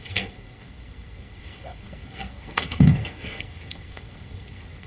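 A kitten playing with a wand toy with a red ball: scattered light taps and clicks, and one louder thump about three seconds in.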